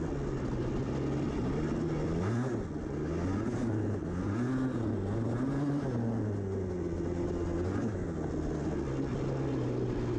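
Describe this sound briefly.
Yamaha Blaster ATV's two-stroke single-cylinder engine revving up and down over and over as it is ridden along a bumpy dirt trail.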